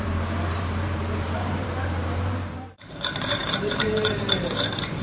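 Stick welding on a truck axle tube, a steady arc hiss over the welding machine's low hum. It stops abruptly about three seconds in, followed by rapid metallic clinks of a chipping hammer knocking slag off the fresh weld bead.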